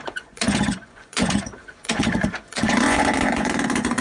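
Freshly rebuilt 50cc two-stroke engine of a 2006 Yamaha Aerox scooter kicked over a few times in short bursts, then catching about three seconds in and running loud with rapid, even firing pulses. It is running without an exhaust fitted: the first start after the top-end rebuild.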